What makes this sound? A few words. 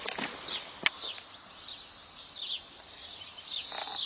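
bird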